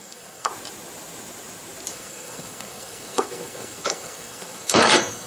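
Small metal parts of a clutch master cylinder being handled and fitted together on a workbench: a few light, separate clicks, then a louder metallic clatter about four and a half seconds in.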